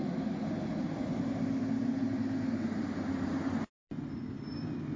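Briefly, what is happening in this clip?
Automated side-loader garbage trucks running. First, one truck's engine rumbles with a whine that rises and falls in pitch. After a cut, another truck approaches, its engine growing louder, with scattered clicks.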